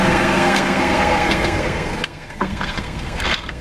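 A steady mechanical hum with several pitched lines cuts off abruptly nearly two and a half seconds in. After it come a few light metallic clicks as the planetary gear set is pushed into place in an E4OD automatic transmission case.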